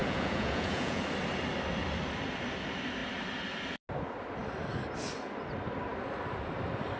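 Passenger coaches of a steam-hauled train rolling across a steel girder railway bridge: a dense rumble that slowly eases as the last coach passes. It breaks off suddenly about three and a half seconds in, and a steadier, more distant train rumble carries on.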